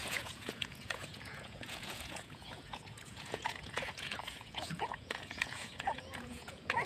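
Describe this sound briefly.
Puppies eating from bowls: wet chewing and lapping made of many small clicks.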